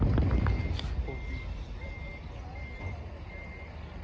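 A vehicle's reversing alarm beeping steadily, one short high beep about every three-quarters of a second, over a low engine rumble. A few loud sharp crackles come in a cluster just after the start.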